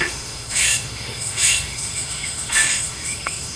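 A bolt being worked with a hand tool at the base of a steel mailbox post: short rasping strokes about a second apart, four in all. Birds chirp near the end and an insect buzzes steadily at a high pitch.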